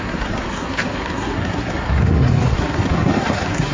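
A motor vehicle engine idling with a low, even pulse. A louder, rougher low rumble comes in about halfway through.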